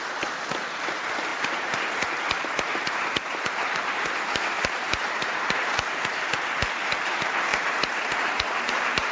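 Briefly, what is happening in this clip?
Audience applauding.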